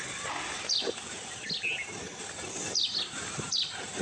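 Cattle munching and rustling dry chopped straw fodder, with irregular crunchy sounds. Small birds chirp over it, short falling chirps once or twice a second.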